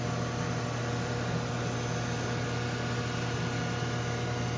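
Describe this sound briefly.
Generac 25 kW standby generator's Fiat propane engine running at a steady, even speed, a constant low drone with a steady pitch.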